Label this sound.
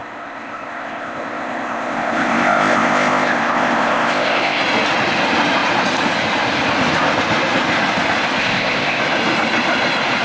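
freight train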